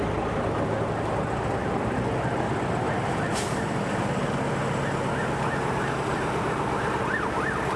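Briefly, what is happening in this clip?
Heavy lorry diesel engines running as the vehicles pass slowly.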